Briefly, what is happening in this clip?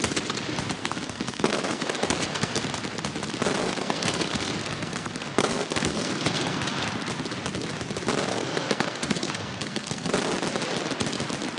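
Fireworks going off without a break.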